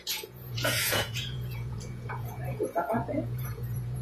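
Paper pattern sheets being handled on a worktable: a few short sharp clicks and rustles in the first second, then quieter handling over a steady low electrical hum.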